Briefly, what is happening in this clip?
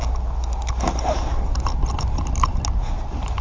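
Daiwa Regal Bite and Run spinning reel clicking rapidly as a hooked carp is played, over a steady low rumble.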